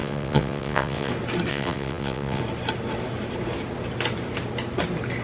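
Scattered faint clicks and taps as the parts of a paper-plate holder are handled and a spindle is worked into its hole, over a steady low hum.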